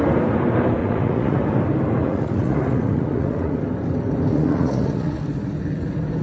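Jet engines of a formation of Red Arrows BAE Hawk jets flying past, a loud steady rumble that eases slightly near the end.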